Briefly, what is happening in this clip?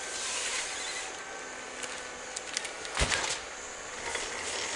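Forestry machine working at a distance.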